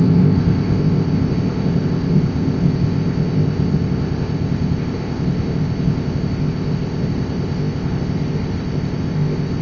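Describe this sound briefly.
Cabin noise inside a Boeing 787-9 airliner: a steady low rumble of engines and rushing air, with a thin, steady high whine over it.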